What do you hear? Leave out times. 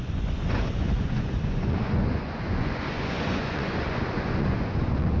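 Wind buffeting the microphone: a loud, low rumble that swells and eases with the gusts.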